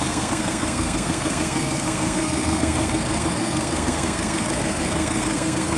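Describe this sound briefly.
Subaru Impreza WRX STi Version IV (GC8) turbocharged EJ20 flat-four engine idling steadily, heard from over the open engine bay.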